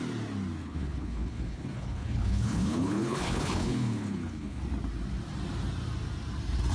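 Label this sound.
truck engine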